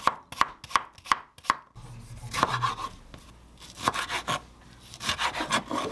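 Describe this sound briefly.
A hand-twisted salt and pepper grinder grinding in quick, even clicks.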